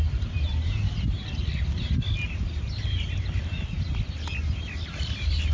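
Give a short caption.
Small birds chirping over a low rumble.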